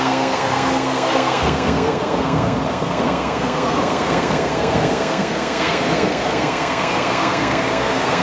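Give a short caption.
Continuous ride ambience in the dark caverns of Disneyland's Pirates of the Caribbean boat ride: a steady rush of water and machinery noise, with sustained low tones and faint voices over it.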